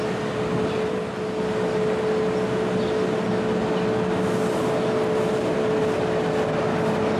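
Engines of asphalt paving equipment (roller, skid-steer loader, dump truck) running steadily, with a constant hum over a noisy background.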